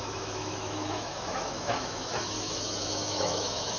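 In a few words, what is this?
insects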